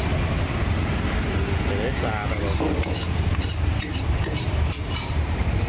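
A metal spatula scraping and knocking against a steel wok as stir-fried food is scooped onto a plate. Several sharp scrapes and taps come a little past halfway, over a loud, steady low rumble.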